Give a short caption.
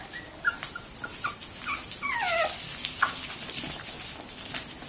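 Young Miniature Schnauzer puppies nursing and squirming against their mother, with soft clicking and crinkling of the plastic sheet under them throughout.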